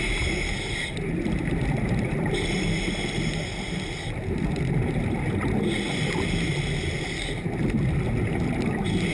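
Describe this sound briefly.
A scuba diver breathing through a regulator underwater.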